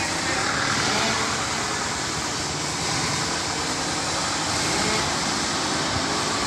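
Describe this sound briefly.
A truck's engine running steadily.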